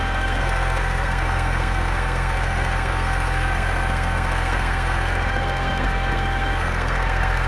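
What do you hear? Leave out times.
John Deere 544G wheel loader's diesel engine idling steadily: a constant low rumble with a steady high whine over it.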